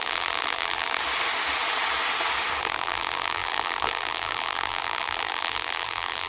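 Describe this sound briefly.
Chopped mustard greens sizzling in hot oil in a kadhai over a wood fire.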